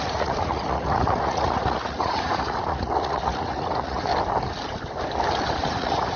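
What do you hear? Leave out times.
Wind buffeting the microphone over choppy water slapping and splashing against the bow of a kayak as it drives into the waves. The noise swells and eases throughout, with no steady motor tone standing out.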